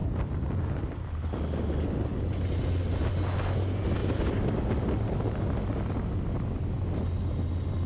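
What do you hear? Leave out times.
Vehicle engine running steadily under way, with heavy wind buffeting the microphone.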